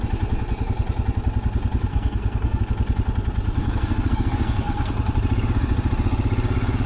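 Royal Enfield Himalayan's 411 cc single-cylinder engine running at low revs as the motorcycle rolls slowly, an even, rapid pulsing.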